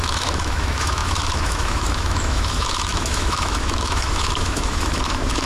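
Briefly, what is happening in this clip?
Bicycle being ridden along a path: tyres rolling and loose parts rattling over bumps.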